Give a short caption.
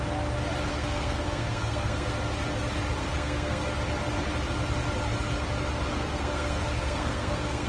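Pulverized coal burner firing: a steady low rushing noise of flame and forced air, with a constant hum from its blower running through it.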